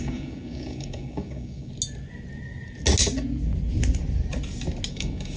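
Clicks and knocks of a computer monitor stand's metal and plastic parts being handled and fitted together, with one sharp clack about three seconds in and a few lighter taps around it.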